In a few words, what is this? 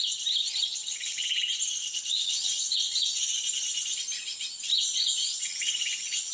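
bird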